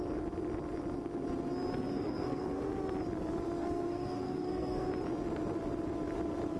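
Quadcopter's four Cobra C2213 2000kv brushless motors spinning 6x4.5 propellers in flight, a steady multi-tone whine heard close up from the onboard camera, over a low rushing noise. The pitch dips slightly about two and a half seconds in and briefly rises near the end as the throttle shifts.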